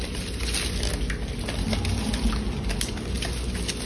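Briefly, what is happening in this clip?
Budgerigars rustling and scrabbling among the leaves of a plant.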